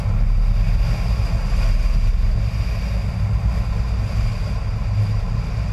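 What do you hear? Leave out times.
Light single-engine propeller airplane's piston engine running at low power, heard from outside the airframe as a steady low drone with wind noise.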